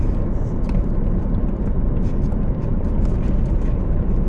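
Steady low rumble inside a parked car with its engine idling, with a few faint light clicks and rustles from hands handling a cup and things in a lap.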